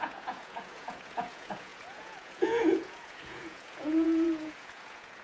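Theatre audience applauding and laughing, a steady clapping haze. A man's laughter and a few short vocal sounds come over it, the loudest about two and a half and three and a half seconds in.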